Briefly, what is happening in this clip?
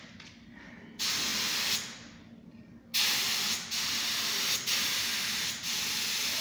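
Gravity-feed paint spray gun hissing as compressed air atomises paint: two short bursts.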